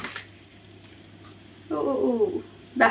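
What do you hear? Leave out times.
A woman's voice in a few short utterances, with brief handling noises and soft clicks in between.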